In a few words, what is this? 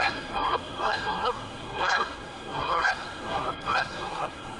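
goose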